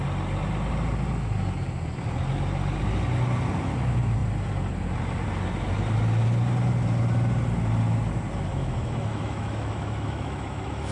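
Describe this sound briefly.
Cat C13 diesel of a 2007 Freightliner tractor running as the truck drives and manoeuvres, its note rising and falling with the throttle.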